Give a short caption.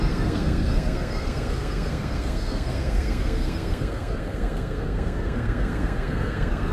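Street traffic at a busy city intersection: cars driving past, a steady traffic noise with no single event standing out.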